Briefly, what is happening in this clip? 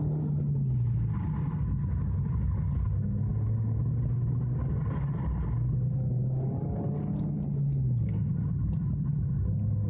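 2013 Ford Focus SE's four-cylinder engine with an aftermarket 2.5-inch catback exhaust, heard from inside the cabin while it is driven hard through an autocross course.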